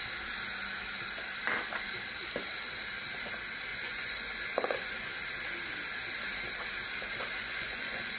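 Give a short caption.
A steady hiss.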